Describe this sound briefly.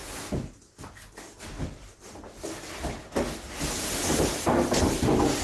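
A large cardboard TV carton being handled: scattered knocks and clicks as the top of the box is worked open.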